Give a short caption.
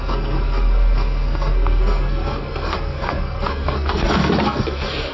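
Desktop inkjet printer running, with a steady hum and a regular clicking of the print-head carriage and paper feed.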